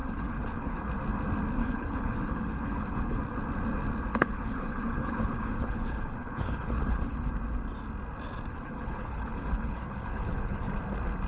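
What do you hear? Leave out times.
Wind buffeting a bike-mounted camera's microphone while riding, with steady tyre and road rumble and a couple of sharp clicks.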